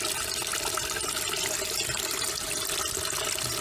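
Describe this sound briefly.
Water pouring and splashing steadily, with a faint steady hum underneath.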